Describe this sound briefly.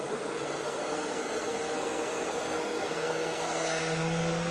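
Megaturbo hair dryer running after its repair: its fan motor blows steadily with a hum.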